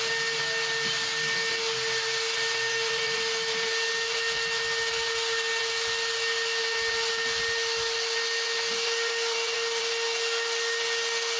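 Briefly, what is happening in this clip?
An angle grinder with a sanding disc working wood, its pitch wavering under load.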